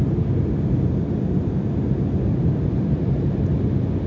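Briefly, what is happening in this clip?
Steady low drone of jet engines and rushing air inside an airliner cabin in cruise flight, heard from a window seat beside the wing.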